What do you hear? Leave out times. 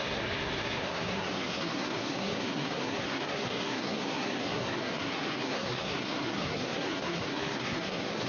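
Waterfall pouring, a loud, steady rush of falling water.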